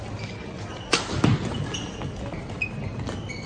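Badminton play on an indoor court: two sharp racket strikes on a shuttlecock a fraction of a second apart, about half a second in, with a low thud of a footfall and a few smaller knocks and short high squeaks.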